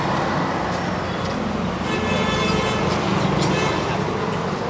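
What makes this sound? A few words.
traffic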